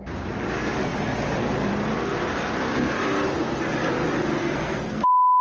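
Nissan Patrol 4x4's engine running under load as it crawls through thick undergrowth, over a loud steady rush of noise. Near the end, a short loud censor bleep.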